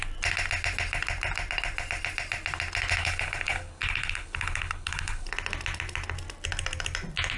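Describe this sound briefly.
QK65 custom mechanical keyboard with lubed, filmed Alpaca linear switches on a polycarbonate plate, typed on in fast runs of clacky keystrokes.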